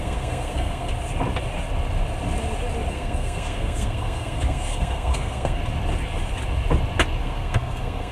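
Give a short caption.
Long-distance passenger train running along the track: a steady low rumble with occasional sharp clicks and knocks from the wheels and carriage.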